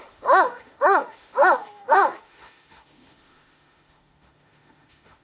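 A large Anatolian shepherd dog barks five times in quick succession, about two barks a second, then stops about two and a half seconds in.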